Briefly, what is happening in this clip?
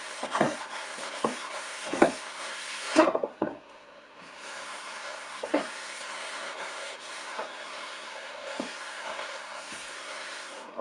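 Blue shop towel rubbing across a polyurethane-coated oak tray top, wiping off the white dust left from sanding the finish. Two stretches of steady wiping.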